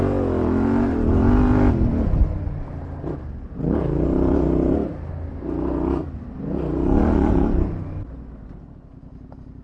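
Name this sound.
motorcycle engine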